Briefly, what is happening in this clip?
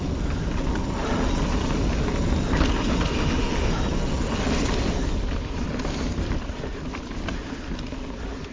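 Mountain bike ridden along dirt forest singletrack: knobby tyres rolling over the trail, with chain and frame rattling and wind on the action camera's microphone.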